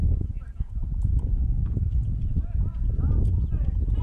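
Footballers' shouts on the pitch during play, loudest in the second half, over a steady low rumble, with a few short knocks.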